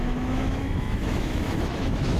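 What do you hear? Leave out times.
Honda CB650R's 649 cc four-cylinder engine pulling hard from low revs.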